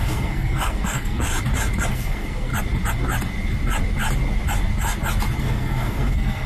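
Stylus tip stroking and tapping on an iPad's glass screen while drawing: short, light scratchy strokes coming in quick, irregular succession.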